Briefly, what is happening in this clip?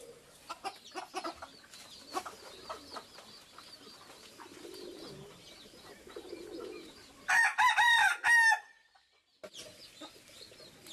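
Farmyard poultry.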